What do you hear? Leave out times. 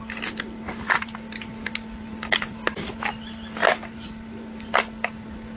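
Plastic packaging crinkling and rustling as parts are handled and lifted out of a foam-lined cardboard box, with scattered light clicks and knocks.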